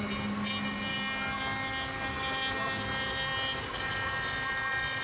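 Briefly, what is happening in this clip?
R-1325 CNC router's spindle running as its small bit carves a rotating wooden cylinder held in the rotary-axis chuck: a steady whine of several high tones over a rushing noise.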